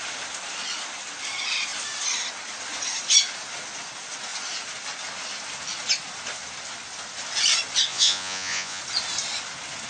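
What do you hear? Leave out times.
Parrots in a rain-wet aviary.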